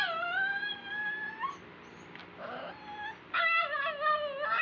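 Puppy whining in long drawn-out cries: one lasting about a second and a half at the start, and another starting about three and a half seconds in, with a few short, fainter cries between.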